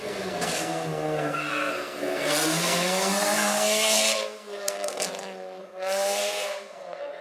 14 speeding up & down race car
moving to screech speeding car
automobile, car, race-car, screeching, tires, vroom